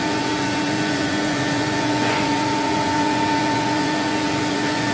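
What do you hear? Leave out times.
CNC nesting router running: a steady spindle whine over the rush of its dust extraction as it machines a wooden board.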